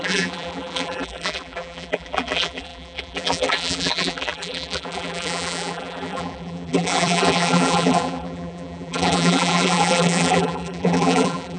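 A small machine motor buzzing in two bursts of about a second and a half each, about halfway through, after a stretch of scattered clicks and knocks.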